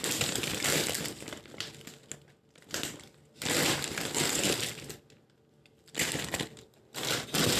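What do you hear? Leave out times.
Plastic produce bags crinkling and rustling in irregular bursts as bagged vegetables are picked up and set down.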